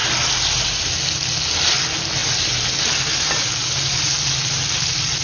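Chicken with bitter gourd, onions, green chillies and tomatoes sizzling in hot oil in a metal pot while a spatula stirs them through: a steady frying hiss.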